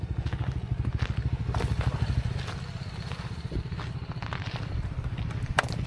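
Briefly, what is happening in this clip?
Triumph 400's single-cylinder motorcycle engine running steadily under way, with a low, even note.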